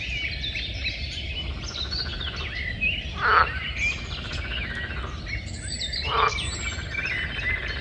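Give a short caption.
Frogs croaking in a pond.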